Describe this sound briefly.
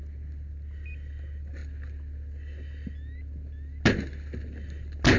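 Fire overhaul: a pike pole prying and tearing off metal siding.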